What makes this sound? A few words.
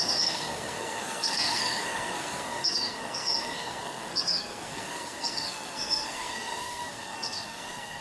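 bird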